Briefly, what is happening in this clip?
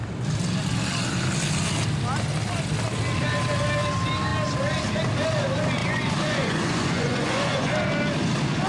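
A pack of old street cars racing together on a dirt oval, their engines running hard in a steady continuous drone. Indistinct people's voices from the stands sit over the engine noise.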